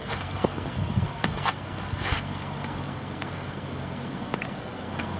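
Steady low hum of the Bola Professional electric bowling machine's motor-driven wheels running, with scattered light clicks and knocks and a sharp crack at the very end.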